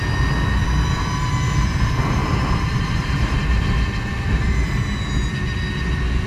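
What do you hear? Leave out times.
Wind rushing over the microphone of a moving electric motorcycle, the 2016 Energica Eva. Under the wind is the thin, high whine of its electric motor, rising and falling with speed.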